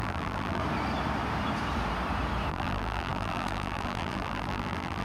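Steady low rumble of road traffic, with a few faint bird chirps.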